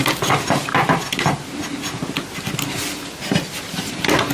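Sharp clicks and light knocks of plastic and metal parts as the heating element of a portable fan heater is pressed and snapped into its plastic housing, with a few clicks near the start and around a second in, and a louder click near the end.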